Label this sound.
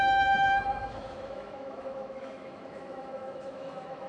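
train horn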